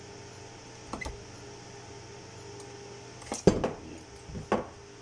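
Plastic knocks and clatter of a syringe pump's casing being turned over and its battery pack pulled out of the compartment, the loudest cluster about three and a half seconds in, over a steady low hum.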